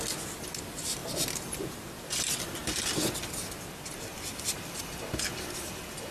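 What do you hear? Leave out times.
Folded paper 3D origami units being slid onto one another and pushed into a ring by hand.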